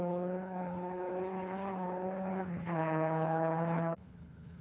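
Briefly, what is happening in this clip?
Several rally cars' engines running hard at high revs as the cars pass one after another.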